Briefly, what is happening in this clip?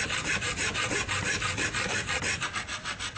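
A rotary tool with a mounted grinding stone runs steadily against the wavy steel blade of a kris, its whine stepping to a new pitch a few times.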